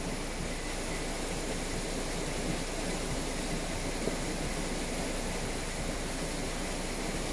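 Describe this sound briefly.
Floodwater rushing across a road in a torrent.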